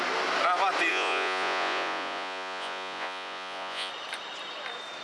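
Street traffic noise, loudest at first and fading over a few seconds, as a vehicle goes by. A sharp click just after the start, from the chess clock being pressed.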